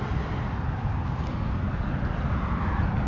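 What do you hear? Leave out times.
Steady low rumble of a motor vehicle.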